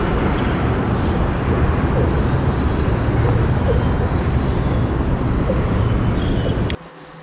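Steady rumble of road traffic from the bridge overhead, heard outdoors on the riverbank. It cuts off suddenly near the end, leaving quiet room tone.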